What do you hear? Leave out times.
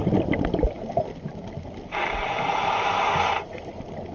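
Underwater breathing through a scuba regulator.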